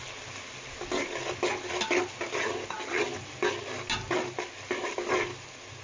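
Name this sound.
frying onions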